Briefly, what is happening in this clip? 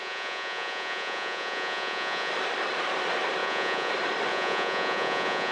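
Covered hopper cars of a Union Pacific grain train rolling across a stone bridge: a loud, steady rolling noise of steel wheels on rail, with a faint high ringing.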